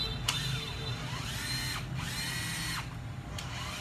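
Hitachi DMR12V 12 V cordless driver run with no load, its trigger squeezed several times. Each time the motor whines up in pitch to full speed, holds briefly and stops. It runs quietly, a sign of a sound head with no play in it.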